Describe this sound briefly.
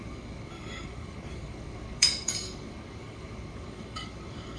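A metal spoon clinking against a small glass bowl and a plate while tomato sauce is spooned out: about seven light, separate clinks with a short ring.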